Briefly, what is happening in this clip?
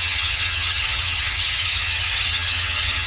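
Handheld gas torch flame hissing steadily over a low rumble while it heats a ring shank to anneal it.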